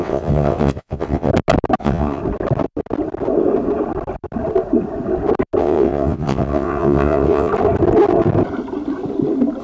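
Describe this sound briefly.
Muffled rush and churn of river water and air bubbles heard from underwater.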